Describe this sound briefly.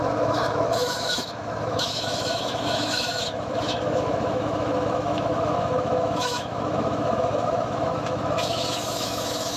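Homemade circular-saw bench running steadily while its spinning blade rips an old teak log into planks.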